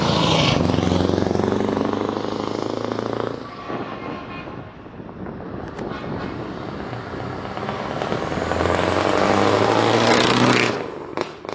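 Heavy trucks driving past one after another: a Scania truck's diesel engine is loud as it passes close, then fades. Another truck's engine grows louder as it comes up and goes past, then breaks off suddenly about ten and a half seconds in.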